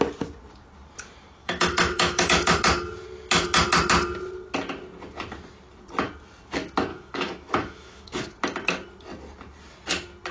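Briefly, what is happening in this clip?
Adjustable spanner working the nut of a radiator valve, tightening it on: scattered metallic clicks and clinks.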